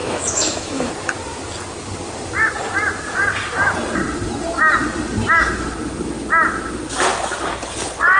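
Crows cawing: a series of short caws, then two louder, longer caws near the end.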